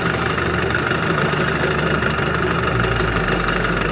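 Evinrude outboard motor running steadily at low trolling speed, heard close from the boat's stern.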